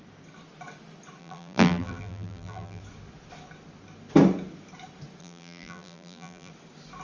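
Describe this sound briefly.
Tap water running into a stainless steel sink while crockery and cutlery clatter and knock together as dishes are washed by hand.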